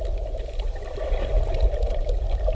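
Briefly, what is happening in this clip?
Muffled water sound heard underwater by the camera.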